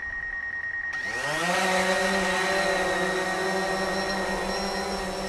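DJI Phantom quadcopter's propellers idling with a steady high whine, then spinning up for take-off about half a second in: a buzzing whine rises in pitch over half a second, then holds steady as the drone lifts off and hovers.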